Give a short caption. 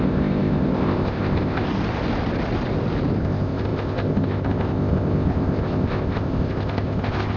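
Wind buffeting the microphone of a camera on a moving motorcycle, with the bike's engine running underneath.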